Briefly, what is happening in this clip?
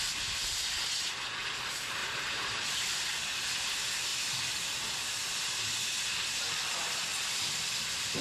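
Oxy-fuel cutting torch cutting through steel plate: a steady hiss from the flame and cutting-oxygen jet.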